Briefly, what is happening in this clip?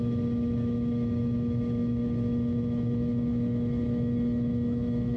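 Cabin sound of an MD-88's tail-mounted Pratt & Whitney JT8D turbofan engines, heard from a rear seat in flight: a loud, steady drone with a strong low hum and several steady tones above it.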